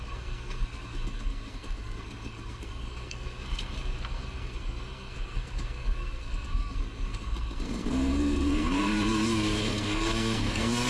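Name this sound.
dirt bike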